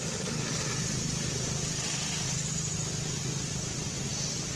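Steady low rumble of outdoor background noise, like an engine running nearby, with no distinct calls or knocks.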